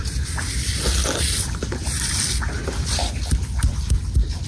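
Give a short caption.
Plant-fibre cordage being twisted and worked between the hands, a soft rustle and scratch of fibres with small clicks.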